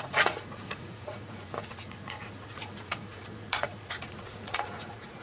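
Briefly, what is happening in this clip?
A soldering station, its iron stand and cables being set down and handled on a bench.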